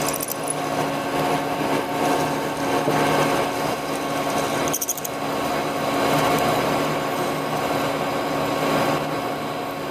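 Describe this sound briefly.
Metal lathe running while a twist drill in a drill chuck is fed into the workpiece: a steady machine hum with a few fixed tones and cutting noise.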